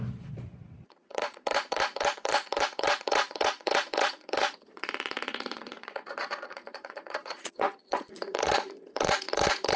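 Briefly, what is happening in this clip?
A spindle shaper's cutter running steadily, cut off suddenly by a loud burst.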